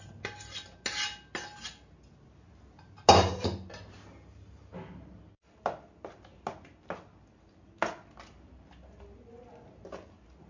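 Stainless steel cup knocked several times in quick succession against a steel plate to empty out tamarind pulp, a single loud clank about three seconds in, then a steel spoon clinking lightly and scraping on the plate while mixing the pulp into the tomato paste.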